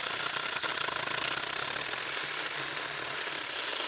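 Tomyvic 6-inch battery-powered mini chainsaw running at a steady level while its chain cuts through a thin dead log.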